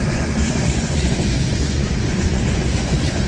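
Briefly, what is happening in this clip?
Freight cars of a CSX manifest train rolling past close by.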